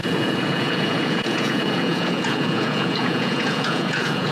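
Steady rushing hiss of a gas camp stove burner running on a strong flame under a pan of boiling pasta water.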